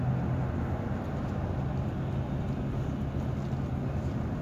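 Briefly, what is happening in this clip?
Intercity coach's engine and tyres heard from inside the cabin while it cruises on a highway.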